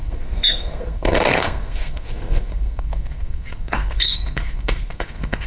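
A deck of tarot cards being shuffled by hand: a run of soft card clicks and flicks, with a longer rustle about one and a half seconds in. A pet parrot gives two short high chirps, one under a second in and a louder one about four seconds in.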